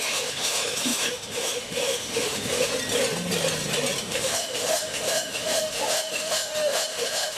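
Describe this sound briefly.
Constant metallic jangling and clanking of bells worn by a crowd of costumed devils as they walk, the strokes close together, with a steady ringing tone under them.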